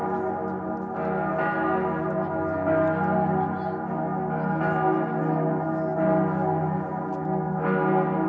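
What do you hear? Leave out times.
Salzburg Cathedral's bells ringing in full peal.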